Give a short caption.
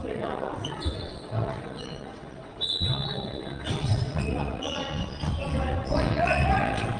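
Indoor futsal game: players shouting to each other while the ball is kicked and bounces on the hardwood court, all echoing in a large sports hall.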